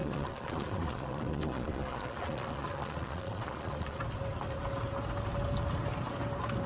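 Open golf buggy driving slowly over a gravel track. A steady motor whine runs under the tyre rumble, and wind buffets the microphone.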